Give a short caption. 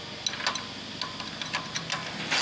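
Ratchet spanner tightening bolts on a trailer hitch's brake lever mount.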